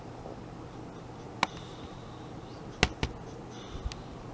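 A few sharp, short clicks over a faint steady hum: one about one and a half seconds in, then two close together around three seconds, and a weaker one near the end.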